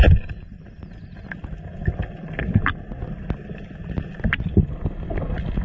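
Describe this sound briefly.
Underwater spearfishing audio.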